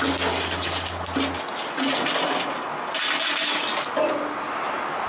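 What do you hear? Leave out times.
Hot charcoal briquettes poured out of a metal charcoal chimney starter onto unlit briquettes in a grill, clinking and tumbling.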